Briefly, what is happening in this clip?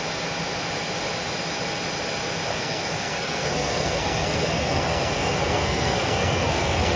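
Boeing 737-800's CFM56-7B jet engine starting: a steady whine and rush of air.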